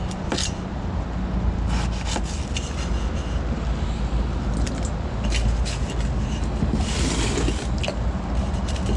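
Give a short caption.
Scattered clicks, knocks and clinks of camp cooking gear and food being handled, over a steady low rumble.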